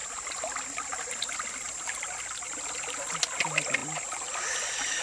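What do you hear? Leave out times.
Steady trickling, running water with many small wet clicks as hands pull eels out of the cut stomach of a large catfish. A thin, steady high tone runs underneath.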